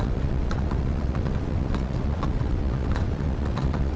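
Typing on a laptop keyboard: irregular key clicks, about three a second, over a low steady rumble.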